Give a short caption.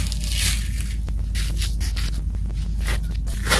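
Membrane being peeled off the bone side of a whole pork spare rib rack.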